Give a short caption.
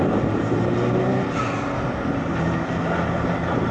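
Diesel engines of tracked demolition excavators running and revving under load as they pull down a brick wall, with scattered knocks and crashes of falling masonry and debris.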